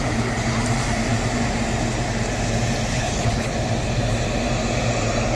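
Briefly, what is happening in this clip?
Fred. Olsen Express fast ferry's engines running with a steady low drone as the ship manoeuvres slowly in harbour.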